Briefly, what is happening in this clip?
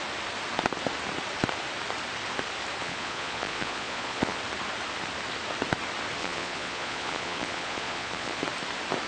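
Steady rain falling, with frequent sharp clicks of individual drops landing close by.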